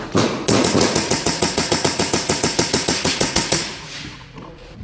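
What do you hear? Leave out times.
Airsoft gun firing in long rapid full-auto bursts, a quick even rattle of shots.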